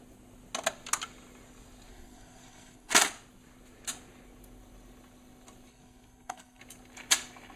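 Clicks and clunks from an HMV 2011 record player's autochanger mechanism and tonearm as it cycles to drop and play a single, with one louder thump about three seconds in, over a steady faint hum.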